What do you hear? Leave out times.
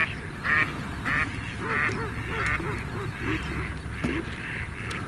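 Mallard hen-style quacking.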